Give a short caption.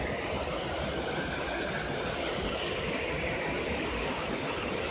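Small waterfall pouring into a rock pool: a steady rushing of water.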